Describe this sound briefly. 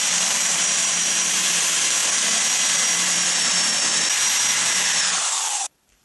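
Corded power drill running steadily with a high whine as its bit bores into pumpkin flesh to widen the eye holes.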